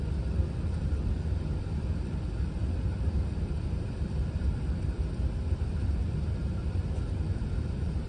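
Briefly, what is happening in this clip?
Steady low rumble of airflow and engines inside an Airbus A380's cabin on final approach.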